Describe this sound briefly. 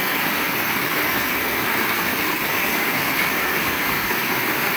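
Heavy rain falling in a steady, unbroken downpour.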